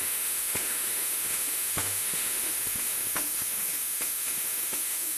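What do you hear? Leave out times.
Sliced onion, carrot and peas stir-frying in a wok, a metal spatula scraping and clicking against the pan.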